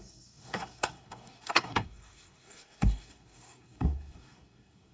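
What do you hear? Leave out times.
Hand work on concrete footings: a few sharp knocks and scrapes of a shovel in gravelly soil.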